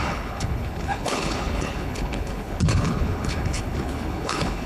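Badminton rally: rackets strike the shuttlecock four times in sharp cracks, about a second and a half apart, as the two players trade shots.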